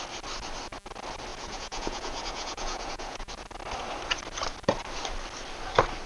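Palms rubbing and smoothing a freshly glued paper cut-out flat onto a book page: a faint, papery rubbing with a few small sharper clicks in the second half.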